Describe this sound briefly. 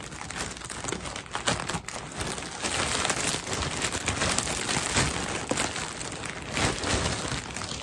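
Grey plastic mailer bag crinkling and rustling as it is handled and opened, with some tearing.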